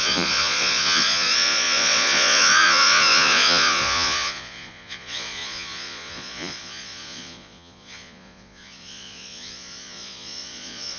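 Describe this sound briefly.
Traxxas E-Maxx brushless electric RC monster truck's motors and gears whining high-pitched, rising and falling with the throttle as its studded tyres churn through deep snow.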